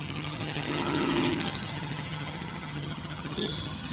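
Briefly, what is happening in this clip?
Motor vehicles on a road passing one after another, their engines rising and fading as each goes by. A few short calls that rise and fall in pitch come through between them.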